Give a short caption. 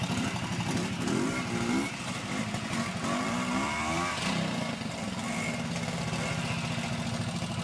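Trial motorcycle engines running steadily, with the throttle blipped up and down in short revving bursts several times.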